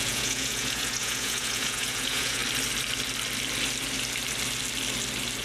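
Boneless, skinless chicken thighs sizzling steadily in hot olive oil in a skillet as they brown. The sizzle cuts in abruptly just after the start.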